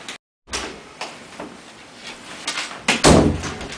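A door shutting with a heavy thud about three seconds in. Before it there is a brief total dropout at an edit cut, and some faint handling knocks.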